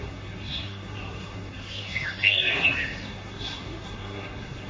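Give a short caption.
Small birds chirping here and there over a faint low hum.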